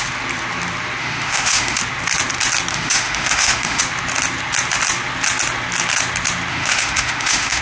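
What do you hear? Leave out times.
Stickerless plastic 3x3 Rubik's cube being turned fast by hand: irregular clicks and clacks as the layers turn and snap into line.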